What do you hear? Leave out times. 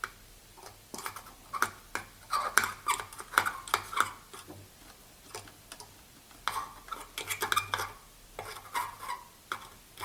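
Metal-on-metal scraping and light clinking as a soldering iron tip works on a metal pin head and pliers handle a wire, in short scratchy spells with scattered clicks.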